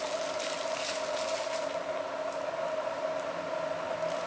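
A steady mid-pitched electrical hum, with a few faint rustles and ticks of small packaging being handled.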